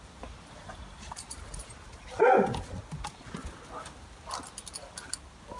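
Vizsla puppy giving one loud bark about two and a half seconds in, falling in pitch as it fades, with faint scattered clicking from the metal clip of the lead it is chewing.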